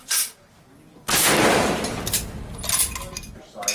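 A single very loud shot from a muzzle-braked Savage 110 .338 Lapua Magnum bolt-action rifle about a second in, with a long echoing tail under the range's roof. It is followed by a few metallic clicks of the bolt being worked.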